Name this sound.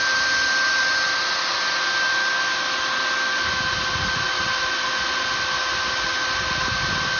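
bee vacuum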